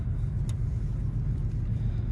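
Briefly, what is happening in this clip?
A 5/8 socket clicking against the clutch adjusting bolt inside a semi-truck's clutch housing, in scattered small metal clicks. Under it is a steady low rumble.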